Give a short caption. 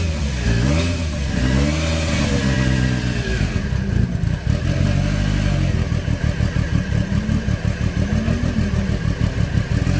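Lancia Delta S4 Group B car's twin-charged 1.8-litre four-cylinder engine being free-revved while stationary.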